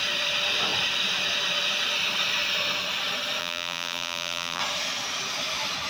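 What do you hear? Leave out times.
Oxy-fuel cutting torch on a motorised track-cutting machine hissing steadily as its oxygen jet cuts through steel.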